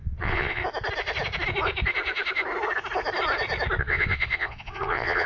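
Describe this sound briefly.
A chorus of pond frogs croaking: rapid rattling calls from several frogs overlap almost without pause, broken by a few brief gaps.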